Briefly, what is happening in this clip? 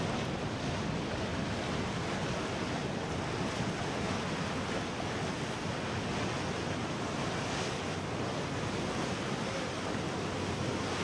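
Steady rush of surf and breaking waves, with wind buffeting the microphone.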